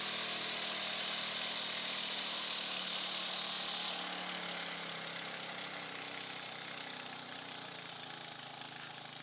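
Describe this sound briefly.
Modified garden pulling tractor's engine running hard while it drags a weight-transfer sled.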